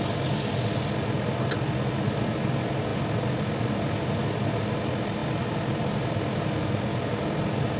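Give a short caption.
A pot of curry with meat, broccoli, carrots and potatoes boiling under a glass lid: a steady low noise.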